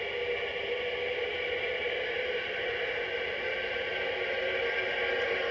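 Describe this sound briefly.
LGB G-scale model trains in snow.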